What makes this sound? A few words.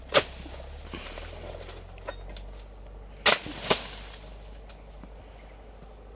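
harvesting chisel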